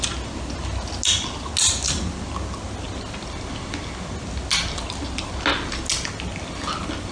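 Eating mouth sounds from picking a boiled chicken wing bone by hand: scattered sharp lip smacks and sucking clicks between quiet pauses.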